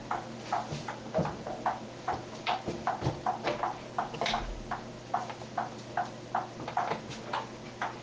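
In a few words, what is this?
ping-pong ball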